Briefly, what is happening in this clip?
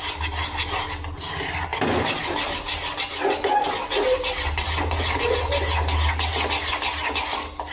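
Metal spoon stirring and scraping a cooking coconut milk, sugar and cornflour mixture around a pan, a rapid continuous scraping with a few short pauses.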